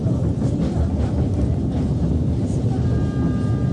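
Passenger train running at speed, heard from inside a carriage: a loud steady rumble with scattered clicks of the wheels over the rail. Near the end a faint, high, steady two-note tone sounds for about a second.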